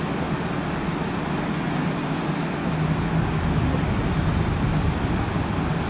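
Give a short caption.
Steady rushing of river water pouring over a low dam, an even, unbroken wash of noise.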